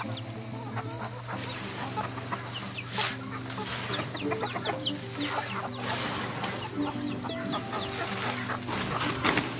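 Chickens, the rooster among them, clucking close by, with quick high chirps in two short runs, while dry grain and sunflower seed rustle as hands scoop through it in a plastic tote.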